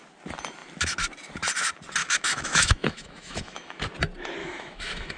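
Irregular rustling and scraping with a few sharp scuffs, loudest about a second in, as a walker moves along a hill path.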